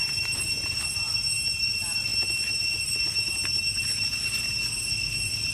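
A steady high-pitched whine held on one pitch, with a fainter higher overtone, over a low background rumble.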